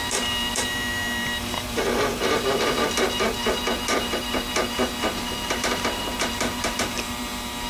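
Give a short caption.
Small motor and gears of an HO-scale model boxcar dumper running as the platform tilts the boxcar, with rapid irregular clicking over a faint steady whir.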